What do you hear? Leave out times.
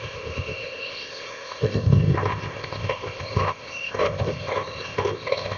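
Electric hand mixer running, its motor humming while the beaters knock and clatter against the glass bowl as they beat cream cheese with sugar.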